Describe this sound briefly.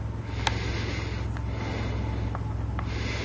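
Rubbing, scraping and small clicks of plastic housing parts being handled and fitted together by hand, over a steady low hum.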